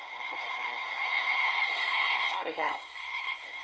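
Zenith Trans-Oceanic H500 tube radio being tuned between stations: its speaker gives a steady hiss with high, whistling interference tones. A brief warbling snatch of a voice comes about two and a half seconds in.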